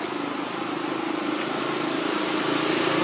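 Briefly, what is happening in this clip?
A motor vehicle passing by.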